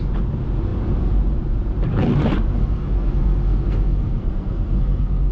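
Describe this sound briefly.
Steady low rumble of a car driving on a wet road, heard from inside the cabin.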